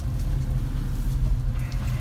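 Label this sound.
truck engine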